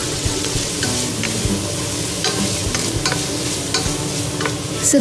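Diced onion, carrot, celery and garlic sautéing in olive oil in a stainless steel pot, with a steady sizzle. A wooden spatula stirs them, scraping and tapping against the pan in scattered ticks.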